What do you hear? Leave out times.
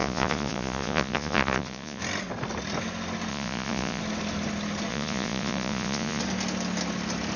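26 hp diesel engine of a Ford lawn mower running steadily while the mower is driven. Its engine note holds steady for the first part.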